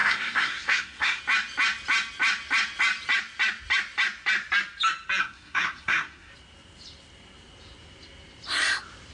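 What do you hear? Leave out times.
Steller's sea eagles calling.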